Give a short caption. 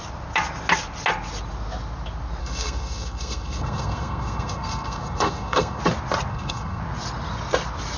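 An old paintbrush scrubbing used engine oil onto the rusty steel underside of a push mower deck: a soft, steady rubbing of bristles on metal with scattered sharp taps.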